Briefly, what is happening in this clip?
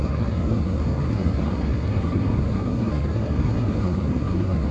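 Steady cabin noise of an Airbus A320-216 climbing after takeoff, heard from a window seat over the wing: the even drone of its CFM56 turbofan engines and rushing airflow, with a steady low hum running through it.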